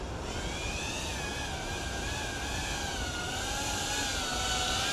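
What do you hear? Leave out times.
FPV quadcopter's electric motors and propellers whining.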